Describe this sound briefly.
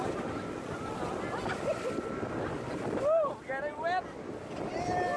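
Wind buffeting the phone's microphone and water rushing past a banana boat being towed at speed, a steady loud noise.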